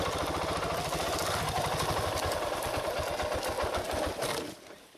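Motorcycle engine running slowly at low speed with an even putter of firing pulses, then switched off about four and a half seconds in.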